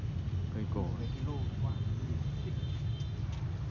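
A steady low rumble throughout, with a man speaking two words about a second in and a faint thin high tone running for about two seconds in the middle.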